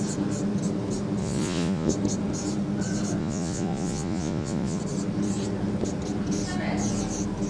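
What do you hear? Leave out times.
Felt-tip marker squeaking and scratching on a whiteboard in short strokes as numbers are written, over a steady low hum.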